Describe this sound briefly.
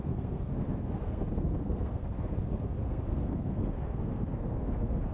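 Steady wind buffeting the microphone over the rush of open sea water, a low, even noise without a break.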